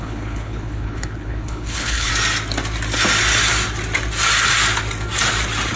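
Vertical window blind vanes rustling and clacking against each other as they are pushed aside. There are several rustling bursts, with sharp clicks scattered among them.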